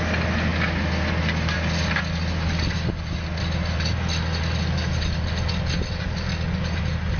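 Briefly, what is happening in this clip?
Fendt 926 tractor's six-cylinder diesel engine running steadily under load as it pulls a Väderstad Carrier 620 disc harrow through the field, a constant low drone.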